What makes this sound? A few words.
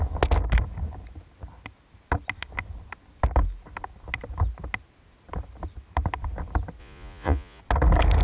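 skateboard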